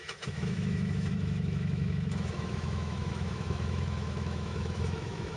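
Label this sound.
UTV engine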